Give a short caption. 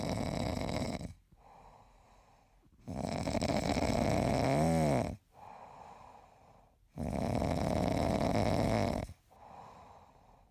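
Pomeranian puppy snoring in its sleep.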